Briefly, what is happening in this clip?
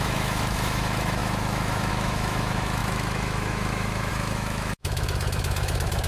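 Small petrol engine of a DAKR two-wheel tractor with a front rotary drum mower, running steadily under load while mowing grass.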